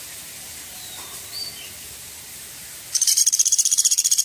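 Small woodpecker (pelatuk sampit) giving its rapid trilling 'tembakan' call: a fast, high, even rattle of about fifteen notes a second. It starts about three seconds in, lasts about a second and a half, and cuts off suddenly. Faint high chirps from other birds come before it.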